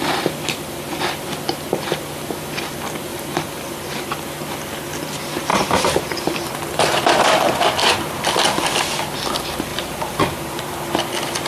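A person chewing a Meiji Porte, a bite-size chocolate sweet with a crisp cookie base: quiet crunching and mouth sounds, with a louder stretch of crunching about five and a half to eight and a half seconds in.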